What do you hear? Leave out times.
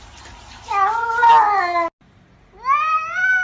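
Domestic cats meowing: three long, wavering meows.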